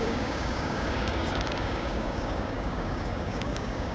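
Motorcycle engine idling: a steady low rumble.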